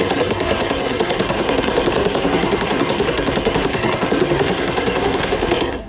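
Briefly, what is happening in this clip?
Janome 393 sewing machine running at speed while stitching a rolled hem through a hemmer foot, with a fast, even rhythm of needle strokes.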